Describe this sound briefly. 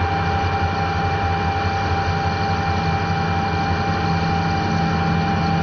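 Harrison lathe starting up.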